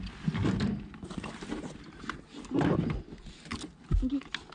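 Unhooking a golden dorado on an aluminium boat deck: pliers clicking on the lure's hooks and scattered knocks on the diamond-plate floor, with one louder thump about three seconds in.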